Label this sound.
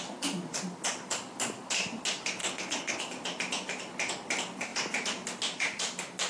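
finger snapping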